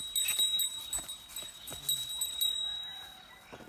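A bell on a Hallikar bull's neck jingling in several quick strikes as the animal is handled at its head. Each strike leaves a steady high ring, and the ringing fades out near the end.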